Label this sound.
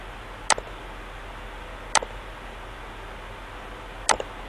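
computer mouse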